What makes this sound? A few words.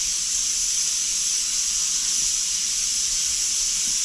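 hiss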